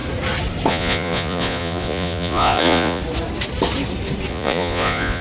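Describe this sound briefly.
Sharp pops of a tennis ball struck by rackets during a rally, a few in all.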